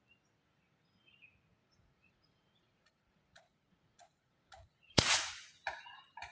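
Air rifle fired once almost five and a half seconds in: a single sharp crack that dies away over about half a second. Small clicks and rustles follow, with faint bird chirps.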